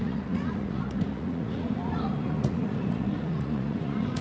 대한민국 서울특별시 서초구 서초동 서운로 178 - Seocho Elementary School
Seocho Elementary School, kids playing soccer